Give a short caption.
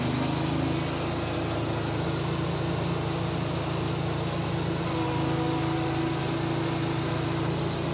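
Garden tractor engine running steadily, driving a front-mounted snowblower, heard from inside the tractor's cab.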